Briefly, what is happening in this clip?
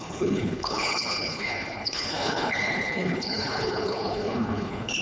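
Court shoes squeaking on a badminton court floor: many short, high squeaks one after another, with a few sharp taps among them.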